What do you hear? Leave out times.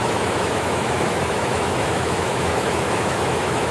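Heavy rain falling steadily, a dense even hiss.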